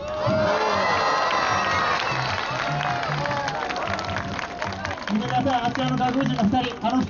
performer entertaining visitors, showing juggling tricks. recorded behind his speaker so his voice is muffled and remote in contrast to the crisp voices of the crowd.
30 March, 18:27